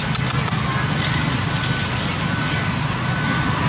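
Steady low engine rumble, like a motor vehicle running, under a quick run of four or five dry crackles in the first second as a macaque's hand rakes through dry leaf litter.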